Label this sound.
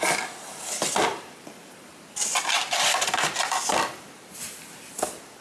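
objects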